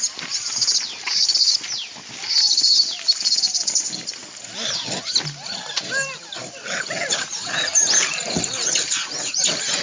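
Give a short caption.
Rhesus macaque troop feeding.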